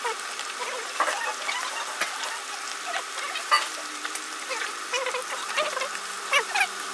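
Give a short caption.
Chicken pieces bubbling in a stainless steel pot on an induction hob, with a steady sizzling hiss and metal tongs clicking against the pot.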